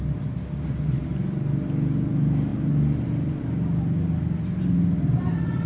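A low, steady engine hum with a few pitched layers, swelling slightly about one and a half seconds in and then holding.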